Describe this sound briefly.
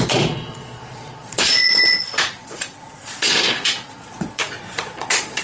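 Hammer striking a punch against the front hub and spindle of a Datsun truck's drum brake, metal on metal: quick runs of ringing blows with short pauses between them.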